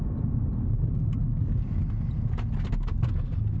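Steady low rumble of a Porsche Panamera S E-Hybrid driving, heard from inside the cabin, with a few faint clicks after the middle.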